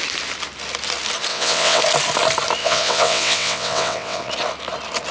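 Crackling rustle of dry grass and handling noise right against the action camera's microphone, many small clicks in a dense run, loudest around the middle.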